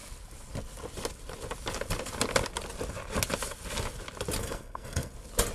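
Paper and tissue paper rustling and crinkling as hands rummage through the contents of a packed backpack, with many sharp crackles, the loudest near the end.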